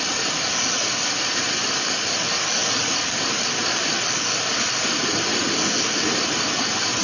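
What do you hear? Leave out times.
A 36-inch Morning Glory stick sparkler burning with a faint, steady sizzle and hiss, with an occasional faint crackle of sparks.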